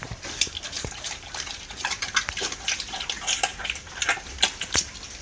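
Pigs feeding on watermelon and other food scraps off a concrete floor: irregular wet smacking and chomping, with a few sharper clicks.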